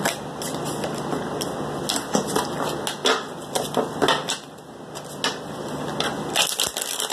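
A deck of tarot cards being shuffled and handled by hand: short papery slaps and flicks at irregular intervals, with a quick run of snaps near the end.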